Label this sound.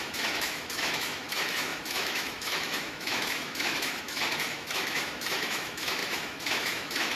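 power loom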